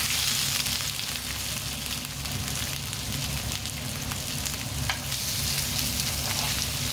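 Salmon fillets pan-frying in hot oil in a frying pan: a steady crackling sizzle, with a few sharper clicks in the second half.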